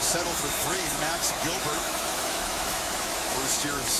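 Football game broadcast playing faintly in the background: a commentator's voice over a steady wash of stadium crowd noise.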